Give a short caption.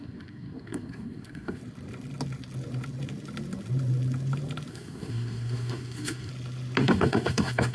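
Eggs frying in a pan while a wooden spatula stirs and scrapes them: a faint sizzle.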